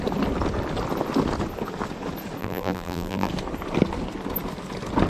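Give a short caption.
Mountain bike riding down a rough trail: tyres rolling over the ground and the bike rattling, with frequent irregular knocks, under a steady low rumble of wind on the microphone.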